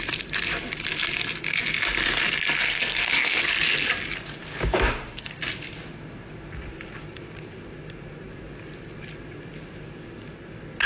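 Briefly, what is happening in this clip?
Crinkling and clicking of thin plastic as a card protector and a rigid plastic toploader are handled to hold a trading card.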